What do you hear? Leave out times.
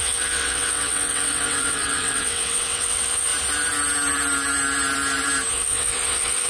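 Angle grinder running, its disc grinding the steel shaft in several passes to make the spot where the shaft is gripped, so the part won't slip and spin.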